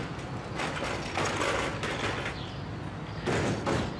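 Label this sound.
ambulance siren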